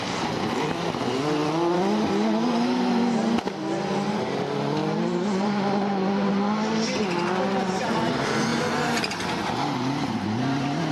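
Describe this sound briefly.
Touring autocross race car engines racing on a dirt circuit, the pitch repeatedly climbing as they rev and dropping back at each gear change or lift, with several cars overlapping.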